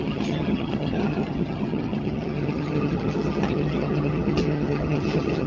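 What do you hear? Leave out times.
Fishing boat's engine running steadily, a dense low drone with a few faint knocks over it.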